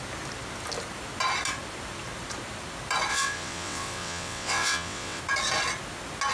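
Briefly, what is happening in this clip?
Metal spoon clinking against a pot as hot caramelized sugar syrup is stirred and lifted to cool it.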